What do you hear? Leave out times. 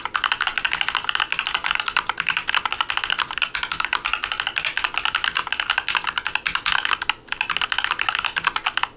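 Fast, continuous typing on a Keychron K4 mechanical keyboard fitted with lubed, filmed Gateron Black Ink v2 linear switches and DSA PBT keycaps on a stainless steel plate, in a tape- and foam-modded case.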